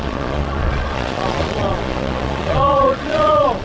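Wind buffeting the microphone over the low, steady running of a boat's outboard motor, with water splashing at the stern as a hooked fish is brought alongside. About three seconds in, a man's voice gives two long, drawn-out calls.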